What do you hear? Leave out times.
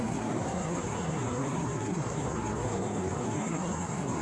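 Airplane passing overhead.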